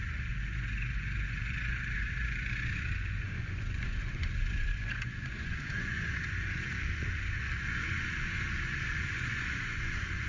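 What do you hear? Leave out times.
Can-Am ATV engine running steadily while riding a trail, picked up by a camera mounted on the quad.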